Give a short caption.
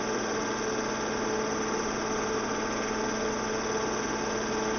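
Steady mechanical hum of a film projector running, unchanging throughout, with no other sounds.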